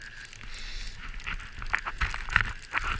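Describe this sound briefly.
Chairlift ride.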